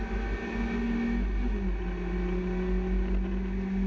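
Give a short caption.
BMW Compact race car's engine heard from inside the stripped cabin under hard driving, its note rising as it revs and stepping down at gear changes, over heavy road and wind rumble. A few sharp clicks or knocks cut through.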